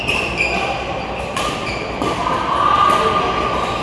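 Badminton rally in a large hall: a few sharp racket hits on the shuttlecock, with shoes squeaking on the court floor. A longer squeak is the loudest sound, about three seconds in. Faint voices from other courts are heard behind.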